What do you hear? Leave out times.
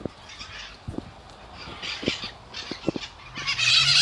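A flock of mitred parrots squawking.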